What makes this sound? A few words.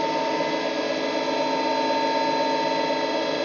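milling machine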